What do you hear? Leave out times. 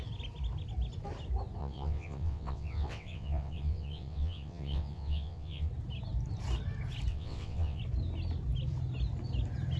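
A flock of Pekin ducklings peeping continuously, many short overlapping calls, over a steady low rumble.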